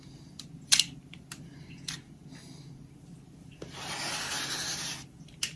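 Spatula scraping and spreading melted chocolate over a foil-lined baking pan: a few light taps and clicks, the loudest about half a second in, then a steady scrape lasting about a second and a half from about three and a half seconds in.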